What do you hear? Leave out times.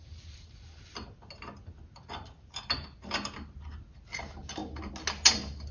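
Light metal clinks and rattles of sway bar mounting hardware (U-bolts, saddle bracket, nuts) being handled and fitted by hand at a truck's rear axle, irregular and scattered.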